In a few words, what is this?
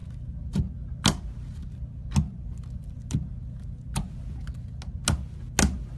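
slime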